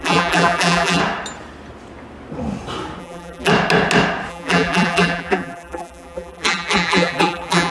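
Hammer blows pounding a part into a Chevy 1500 pickup's front suspension during a ball joint replacement. The blows come in three bursts of several quick strikes, with short pauses between.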